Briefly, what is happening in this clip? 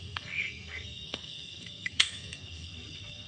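Night-time forest chorus of insects and frogs: a steady high-pitched drone of several tones, with a few short calls.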